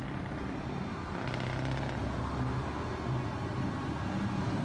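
Heavy trucks' diesel engines running low and steady as they drive along a city street, with a brief higher rattling burst between one and two seconds in.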